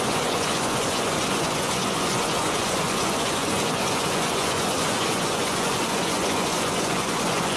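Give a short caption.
Steady rain falling, with individual drops splashing on a wet surface.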